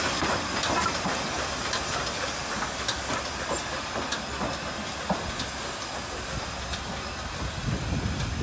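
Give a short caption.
Narrow-gauge steam locomotive passing close by at low speed, its wheels making a quick run of sharp clicks over rail joints and points.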